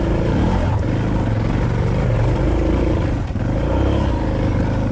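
Suzuki V-Strom 650's V-twin engine pulling steadily under load as the motorcycle climbs a steep, loose dirt hill, with a brief dip in power about three and a half seconds in.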